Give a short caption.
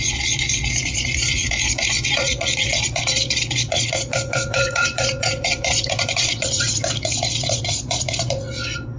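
A wire whisk beating a thin liquid in a glass bowl: steady swishing with a fast run of clinks as the wires hit the glass.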